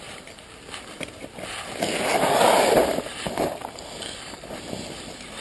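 Rustling and handling noise as fishing gear is picked up from a tackle bag, louder for about a second two seconds in, with a few light clicks after.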